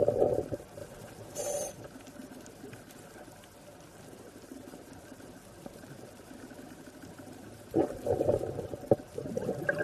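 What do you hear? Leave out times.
Scuba regulator breathing heard underwater.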